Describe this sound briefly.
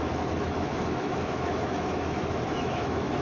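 Steady din inside a broiler house: the massed chatter of a large flock of broiler chickens over a constant mechanical hum.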